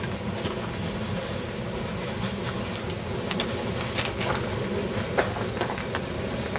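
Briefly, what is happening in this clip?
Narrow-gauge steam freight train approaching.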